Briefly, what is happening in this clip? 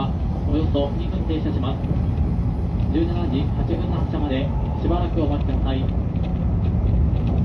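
Steady running rumble heard inside a JR 113-series electric train car, with people talking indistinctly throughout.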